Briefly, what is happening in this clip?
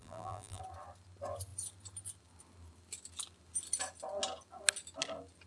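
Ignition keys rattling and clicking in the hand: a scatter of short metallic clicks and jingles.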